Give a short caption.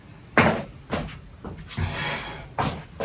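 Footfalls of sandalled feet on a rubber gym floor during a quick stepping-and-kicking cardio exercise.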